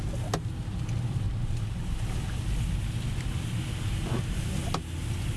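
Car driving on a wet, water-covered road, heard from inside the cabin: a steady low rumble of engine and tyres with a hiss of spray. Two sharp clicks, about half a second in and near the end.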